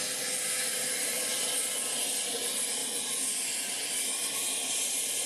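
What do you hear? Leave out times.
Aircraft turbine engines running on an airfield apron: a steady, loud noise with a thin high whine.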